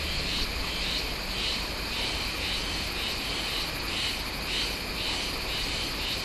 八仙橋, Emei Township, Hsinchu County - On the bank of the river
On the bank of the river, Cicadas sound, Sound of water, Traffic sound, Binaural recordings, Sony PCM D100+ Soundman OKM II